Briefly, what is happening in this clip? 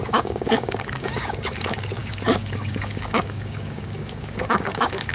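Domestic ducks quacking and dabbling their bills in a tub of drinking water, in runs of quick short sounds that come and go.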